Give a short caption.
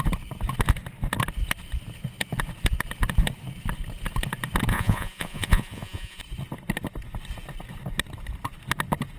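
Mountain bike ridden fast over dirt singletrack: a continuous dense rattling and knocking of the bike over the rough trail, with wind rumbling on the microphone.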